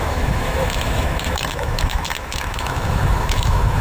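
Aerosol spray-paint can spraying onto a canvas: a steady hiss with a run of sharp crackling clicks through the middle.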